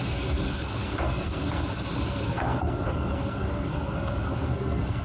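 Vegetables and peanuts sizzling in oil in a frying pan after a splash of water. The hiss is strongest at first and dies down after a second or two. There are two sharp metal clinks of pan and lid, the second about two and a half seconds in.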